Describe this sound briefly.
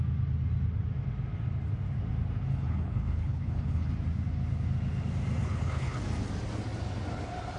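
Freight train passing close by.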